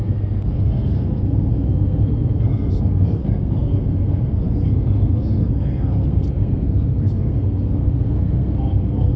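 Steady low rumble of a car's engine and tyres on a snowy road, heard from inside the cabin while driving.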